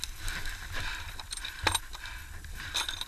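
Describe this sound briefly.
Engine of an IRBIS Mukhtar motorized tow unit running steadily, with frequent rattles and knocks as it jolts over rough, tussocky ground.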